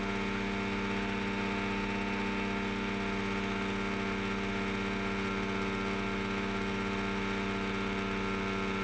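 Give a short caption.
Kolb Firestar II ultralight's two-stroke engine and pusher propeller running at a steady cruise power setting in flight: an even, unchanging drone.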